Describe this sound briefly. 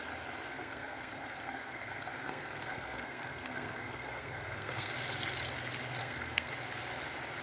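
Lentil vadais deep-frying in hot oil: a steady bubbling sizzle.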